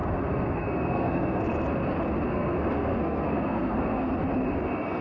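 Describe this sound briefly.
Rockwell B-1B Lancer's four General Electric F101 turbofans in full afterburner on the takeoff climb-out.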